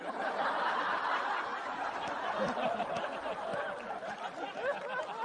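Studio audience laughing, with some clapping, at a stand-up punchline. The laughter breaks out at once, is loudest about a second in, then slowly dies down.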